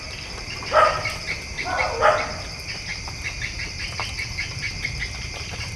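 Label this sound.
dog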